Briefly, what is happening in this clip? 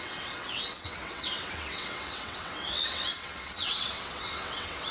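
Wild birds calling over and over outdoors: high, sharp chirps and short notes that sweep up and down.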